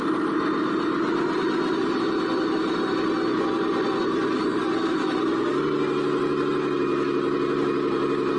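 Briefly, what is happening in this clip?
Radio-controlled Eagle Mach A40G articulated dump truck (a scale Volvo A40G) driving, heard up close from a camera mounted on the truck.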